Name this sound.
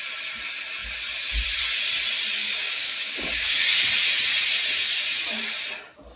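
hiss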